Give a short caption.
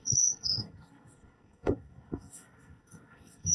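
A small bird chirping.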